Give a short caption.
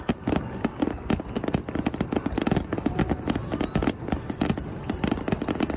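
Japanese aerial fireworks shells bursting in a dense barrage: a rapid, continuous crackle of many small reports.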